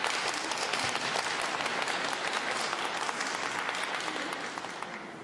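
Audience applause, many hands clapping, which holds steady for several seconds and then fades away over the last two seconds.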